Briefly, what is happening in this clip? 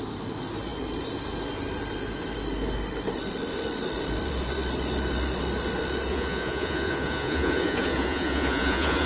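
Electric model railcar with a gearhead motor and bevel-gear drive running on garden-railway track, its motor and gears whining steadily and growing louder as it comes closer.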